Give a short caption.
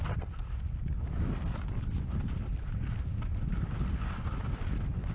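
Wind rushing over the camera's microphone as a skier gathers speed downhill, over the hiss and scrape of skis on snow.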